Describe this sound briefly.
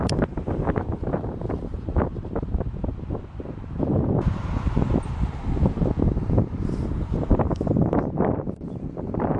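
Gusty wind buffeting the camera microphone in rough, irregular blasts, over the steady rush of road traffic.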